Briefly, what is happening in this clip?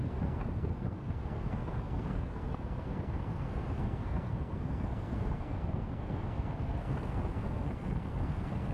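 Wind buffeting a GoPro's microphone on a moving bicycle: a steady, loud, low rumble.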